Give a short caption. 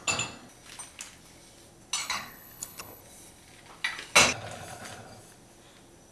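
Dishes being loaded into a dishwasher's wire racks.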